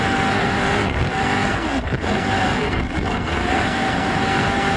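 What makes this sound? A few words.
boat engine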